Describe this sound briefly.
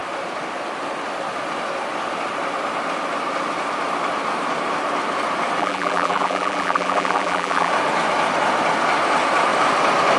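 Two diesel locomotives run by at low speed, with engine and rail noise growing steadily louder as they approach and pass.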